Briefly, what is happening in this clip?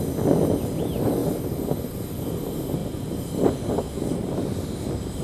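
Gas brazing torch flame hissing steadily, its level wavering, as it heats a broken cast iron plane handle for bronze brazing.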